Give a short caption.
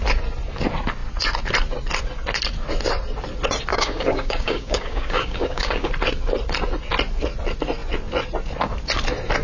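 Close-miked eating sounds: wet chewing and biting of fried rice, noodles and sausage, with many small mouth clicks and crunches, and now and then a metal spoon or fork scraping the plate.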